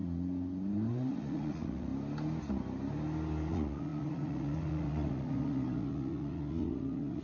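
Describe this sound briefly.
Modified UAZ 4x4's engine revving hard under load as it crawls through deep mud.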